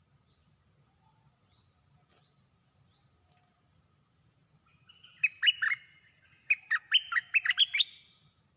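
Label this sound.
bulbul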